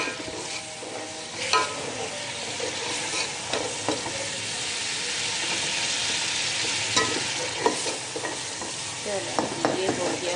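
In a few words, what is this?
frying pot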